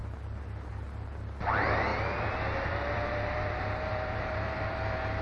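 A tyre-test rig spinning a model racing car's wheel with a solid tyre. A whine starts suddenly about one and a half seconds in, glides in pitch for about a second, then holds steady as the wheel runs at speed.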